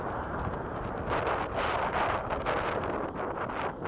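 Strong wind buffeting the microphone: a rushing, rumbling noise that swells in gusts from about a second in.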